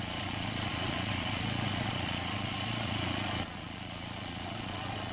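Steady hum of a small engine running, its level dropping abruptly a little under three and a half seconds in and building back up.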